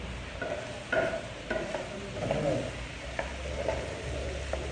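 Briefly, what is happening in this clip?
Diced potatoes frying in a pan, stirred and turned with a spatula: irregular scraping and clicking of the spatula against the pan over a light sizzle.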